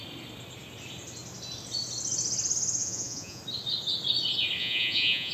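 A small bird singing faintly: a fast trill about two seconds in, then a run of warbled chirps.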